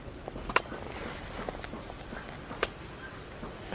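Two short sharp clicks, about two seconds apart, over a faint steady outdoor background.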